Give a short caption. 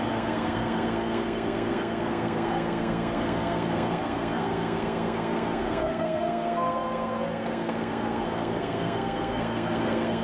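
New York City R46 subway train standing at a platform with a steady electrical hum.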